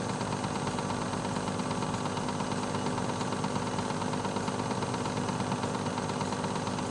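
Film projector running: a steady whir with a fast, even clatter.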